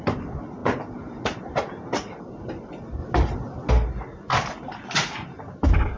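Footsteps on a hard floor, a sharp step about every half-second, with two heavier thuds about three and a half and five and a half seconds in and a brief scrape just after the second.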